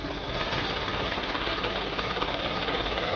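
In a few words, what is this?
lifting machine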